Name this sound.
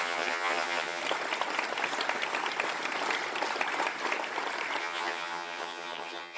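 applause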